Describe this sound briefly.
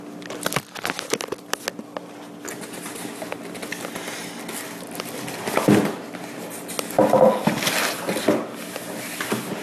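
Plastic packaging bags crinkling and a cardboard box being handled, with scattered clicks and knocks as parts are unpacked.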